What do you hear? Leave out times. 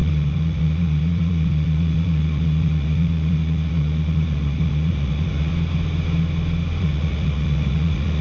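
Light training aircraft's piston engine and propeller droning steadily at constant power, heard inside the cockpit.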